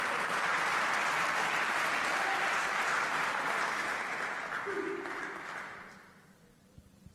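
Audience applause: many hands clapping steadily, then dying away and fading out about six seconds in.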